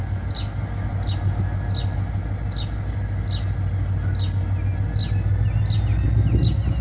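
Diesel engine of a GT22CU locomotive rumbling steadily as it approaches slowly, growing a little louder toward the end. Over it a bird repeats a short, high, falling chirp about one and a half times a second.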